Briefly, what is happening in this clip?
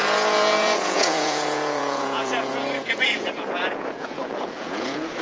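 Several folkrace cars racing on a gravel track, their engines revving up and down as they accelerate and lift through the corners, over the noise of tyres on gravel.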